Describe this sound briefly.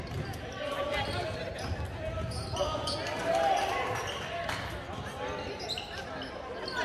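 Basketball dribbled on a hardwood gym floor, with players' and spectators' voices echoing around the gym.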